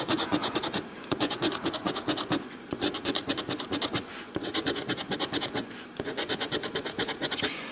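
A coin scratching the coating off a lottery scratch-off ticket, in rapid back-and-forth strokes with a few short pauses.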